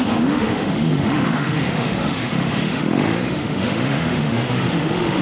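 Several motocross dirt bike engines racing on a track, their pitch rising and falling as riders rev, shift and pass, overlapping in a continuous din.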